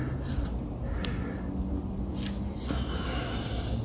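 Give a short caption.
A few small sharp metallic clicks as a bicycle chain and its slotted lock link are worked by hand, with a person's breathing in the background.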